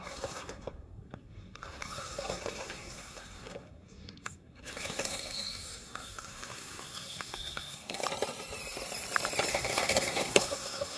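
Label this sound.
RC car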